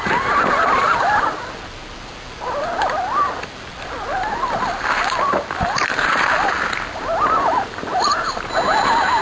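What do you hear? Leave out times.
Electric motors and gears of 1/10-scale Axial SCX10 RC rock crawlers whining, the pitch rising and falling with the throttle.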